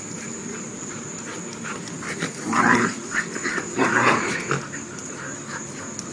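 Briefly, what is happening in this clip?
Dogs at play: two Dalmatians chasing each other.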